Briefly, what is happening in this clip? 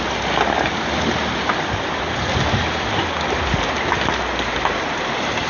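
An MPV drives slowly through a shallow stony river and up onto the gravel bank, over the steady rush of the river water.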